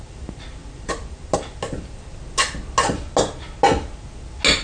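Fingers stirring dry flour mix in a stainless steel bowl: a quiet series of short, soft scrapes and rustles, about two a second.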